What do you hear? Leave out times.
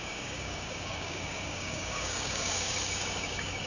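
Busy city street ambience: a steady wash of crowd voices over a low traffic rumble.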